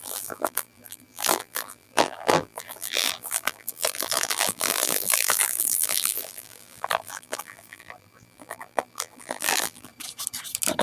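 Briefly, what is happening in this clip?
A cardboard trading-card box being torn open and the clear plastic wrap around the stack of cards crinkled and ripped off, in stretches of tearing and rustling broken by clicks.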